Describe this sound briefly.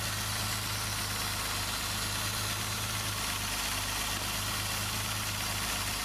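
1989 Eagle Premier's 3.0-litre OHC V6 engine idling steadily, a low even hum with no change in speed.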